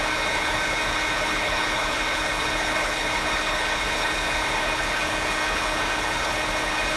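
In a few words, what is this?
hair dryer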